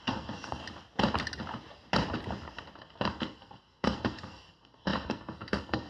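Hand and elbow strikes landing on a BOB torso training dummy: chops, elbows and back fists. About seven sharp thuds come roughly a second apart, each dying away quickly.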